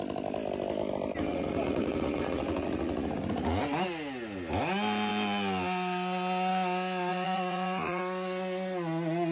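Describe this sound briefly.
Stihl MS500i fuel-injected chainsaw with a 32-inch bar and full-house chain, run at high revs cutting rounds off a big fir log.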